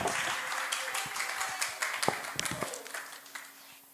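Audience applause, dense clapping that thins out and fades away in the last second or so.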